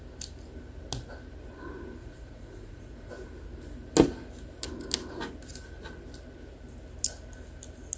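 Sparse light clicks and taps of small plastic building pieces being handled and pressed together, the loudest about four seconds in, with near silence between them.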